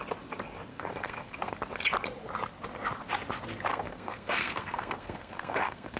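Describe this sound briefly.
Close-miked eating of sauce-coated fried pork on the bone: biting, chewing and tearing meat off the bone, a constant irregular run of crunchy bites and chews.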